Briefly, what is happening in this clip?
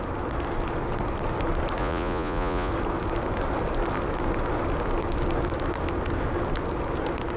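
Bicycle tyres hissing on a rain-soaked road while riding, with wind rumble on the microphone and scattered sharp clicks of raindrops striking the handlebar camera.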